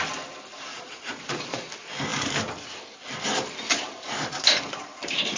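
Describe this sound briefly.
Split kindling sticks knocking and clattering as they are handled, and a knife shaving thin curls off a stick of wood into a feather stick: repeated rasping, scraping strokes.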